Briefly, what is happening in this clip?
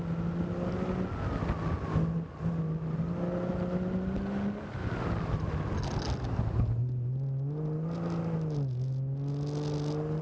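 Triumph GTR5 autocross car's engine, heard from on board. It revs hard, its pitch climbing and dropping again and again as the car accelerates and slows between turns.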